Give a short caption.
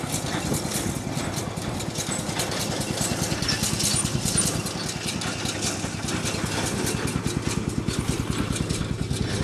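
DT-20 tractor's single-cylinder diesel running steadily with a rapid, even beat, along with the rattle of the hay loader wagon it pulls.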